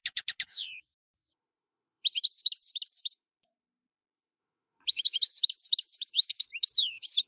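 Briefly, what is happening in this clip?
European goldfinch singing: rapid, high twittering phrases of chirps and liquid trills, broken by short pauses between phrases.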